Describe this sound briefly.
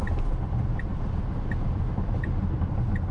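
Road and tyre noise inside the cabin of a Tesla Model X electric SUV at highway speed, a steady low rumble with no engine note.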